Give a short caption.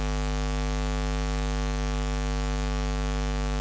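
Steady electrical mains hum with a faint hiss and nothing else, unchanging throughout.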